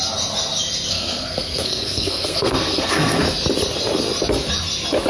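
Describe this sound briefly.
A cardboard box being handled and turned over.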